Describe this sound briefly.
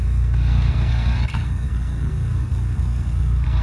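Cessna 172 Skyhawk's piston engine and propeller running at low taxi power, a steady low drone.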